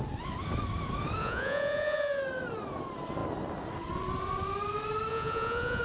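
FPV quadcopter's motors whining. The whine drops away sharply at the start, then rises and falls in pitch with the throttle over a steady rush of air.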